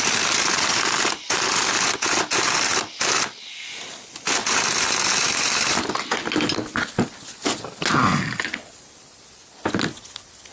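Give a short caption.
Power tool run in repeated bursts.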